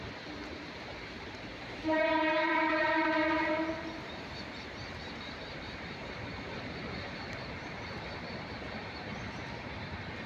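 A vehicle horn sounds once about two seconds in, holding one steady, unwavering note for about two seconds over a steady background hiss.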